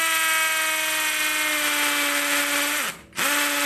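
Bull 20-volt cordless hammer drill boring into a rendered wall, its motor running at a steady pitch that sags slightly under load. It stops for a moment about three seconds in, winding down, then starts again.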